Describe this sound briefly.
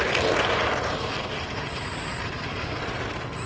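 3D-printed RC aerobatic airplane touching down on an asphalt runway.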